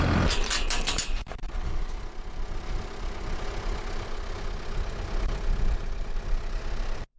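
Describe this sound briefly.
Telehandler engine running hard under load, its speed stepping up and down as it lifts hay bales.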